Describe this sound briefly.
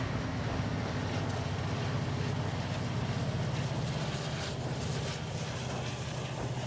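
A freight train passes at close range.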